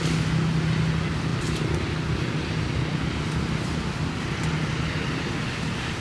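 Steady low engine hum of road traffic, getting slightly quieter as it goes.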